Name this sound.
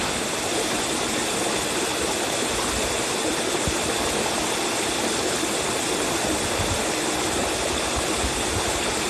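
stream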